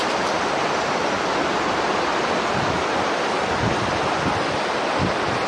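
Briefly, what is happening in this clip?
Steady rushing hiss of running water, even and unbroken.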